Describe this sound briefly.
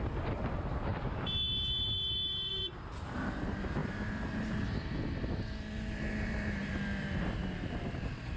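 Motorcycle on the move with heavy wind rush over the helmet microphone.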